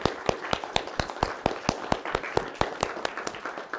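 Applause from a roomful of guests, with one person's loud claps close by at about four to five a second; the close claps stop near the end and the applause dies away.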